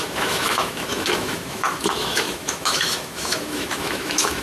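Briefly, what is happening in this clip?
Close-miked chewing of braised kimchi with rice: a steady run of crisp crunches and wet mouth clicks, the cooked napa cabbage still crunchy.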